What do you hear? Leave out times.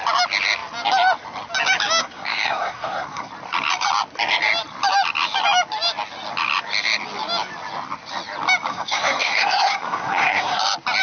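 Flock of greater flamingos calling all together: a dense, continuous chorus of many overlapping calls.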